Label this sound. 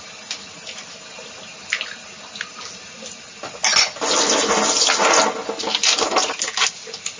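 knife chopping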